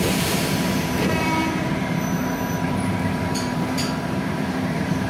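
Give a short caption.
Interior noise of a Tokyu 8500 series electric commuter train car: a steady rumble and hum with a couple of level tones.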